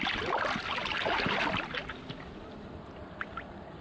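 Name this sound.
water splashing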